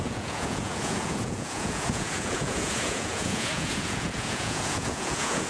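Small sea waves breaking and washing up the shore in a steady rush, with wind buffeting the microphone.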